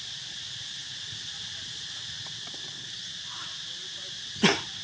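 Steady high-pitched chorus of insects such as crickets or cicadas. A single short, sharp sound cuts in about four and a half seconds in.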